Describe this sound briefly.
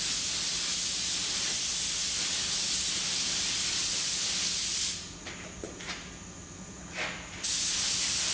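Compressed-air paint spray gun hissing as it sprays black colour coat onto a truck grille.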